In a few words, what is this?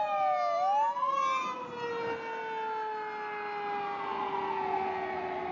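fire truck siren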